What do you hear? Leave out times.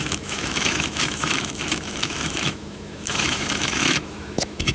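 Hand-cranked LEGO shredder chewing through a brown sheet: irregular clicks and snaps from its plastic gears and cutter teeth, with several stretches of tearing and crinkling as the sheet is ripped apart.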